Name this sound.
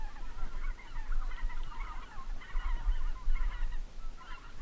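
geese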